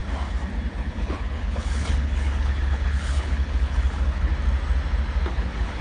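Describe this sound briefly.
Class 56 diesel locomotive's engine drones low and grows louder as it approaches, hauling loaded stone wagons whose wheels clatter and creak over the rails, with occasional clanks.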